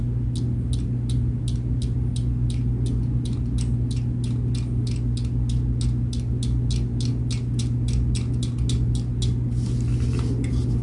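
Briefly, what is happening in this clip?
Small plastic-and-metal toy mechanism clicking rapidly and evenly as the wheels of a Matchbox Superfast No. 73 Weasel diecast toy are turned; this is the Rola-matics gearing that turns the turret.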